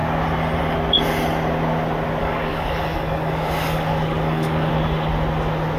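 A steady low hum, like a distant motor running, over a faint rumble, with one short high chirp about a second in.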